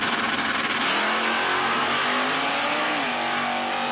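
Two drag-racing cars launching off the starting line about a second in. Their engines rev hard with a climbing note, which shifts pitch again near three seconds.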